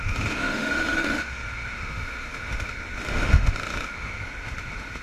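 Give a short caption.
Kawasaki KX250 dirt bike engine on the move, revving up and down as it rides through sand.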